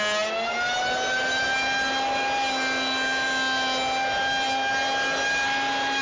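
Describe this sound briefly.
Triton 180 mm electric hand planer running as it planes a slab of wet hardwood. Its motor whine sags in pitch and recovers as the blades bite and ease off.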